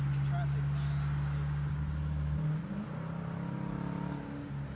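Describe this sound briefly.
Dodge Challenger R/T's 5.7-litre Hemi V8 accelerating on the freeway, heard from inside the cabin.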